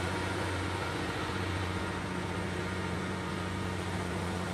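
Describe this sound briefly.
KiHa 40 diesel railcar's engine running, heard from an open window of the moving train: a steady, wild engine note.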